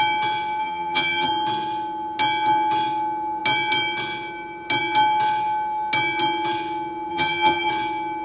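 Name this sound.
crossing bell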